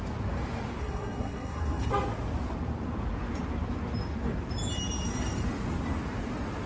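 Steady low rumble of street traffic, with a short car-horn toot about one and a half seconds in.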